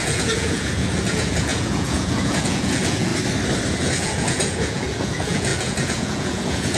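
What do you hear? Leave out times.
Loaded freight cars (covered hoppers and tank cars) of a passing freight train rolling steadily by, their steel wheels clacking over the rail joints.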